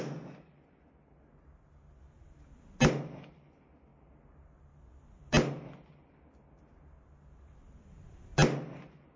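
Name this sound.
rifle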